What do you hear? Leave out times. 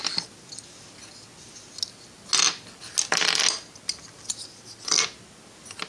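Small plastic pieces of a disassembled Rubik's 2x2x4 tower cube clicking and clacking as they are picked up, set down on the tabletop and hooked together. Scattered sharp clicks.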